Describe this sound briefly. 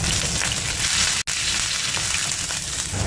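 Hot oil sizzling in a frying pan as mustard seeds, aromatics and sliced bitter gourd fry. A spatula stirs and scrapes the pan.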